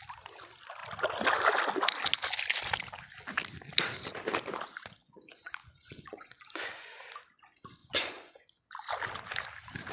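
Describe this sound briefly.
A wet fishing net being hauled hand over hand out of the water into a small boat.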